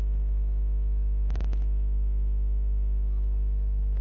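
Loud, steady electrical mains hum with a ladder of overtones in the announcer's sound system, with a brief crackle about one and a half seconds in.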